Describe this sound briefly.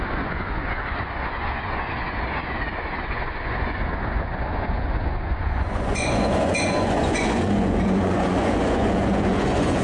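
Trains passing, heard across several recordings strung together: locomotive engines running, wheels on rail and horn blasts.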